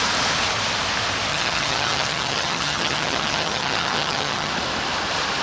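Small waves washing over a rocky shore: a steady hiss of surf.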